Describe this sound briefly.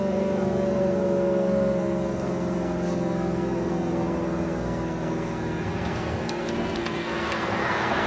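Federal Signal Allerter 125 rotating tornado siren sounding its steady alert tone, its pitch sagging slowly and growing gradually quieter.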